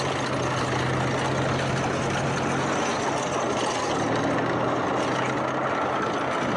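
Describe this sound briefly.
Tank engine running, a steady low drone under loud, even mechanical noise.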